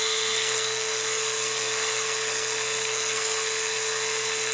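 DeWalt DCG413N 18V brushless cordless angle grinder running free with no load at full speed, a steady even whine. The disc is turning at about 7,400 RPM, short of the grinder's rated 9,000.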